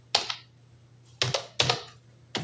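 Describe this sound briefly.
Computer keyboard keys being pressed one at a time while typing a password: four separate, unevenly spaced keystrokes.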